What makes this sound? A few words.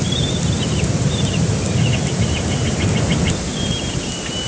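wind and birds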